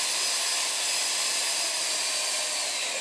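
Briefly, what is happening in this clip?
Handheld electric drill with a paddle mixer running steadily, stirring a tub of paint until it is smooth and fluid.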